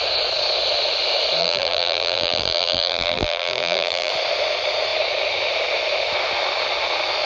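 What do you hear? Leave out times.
GRE PSR-100 handheld scanner's speaker hissing with steady radio static while tuned to 49.830 MHz, the receiver near the edge of reception of a weak carrier.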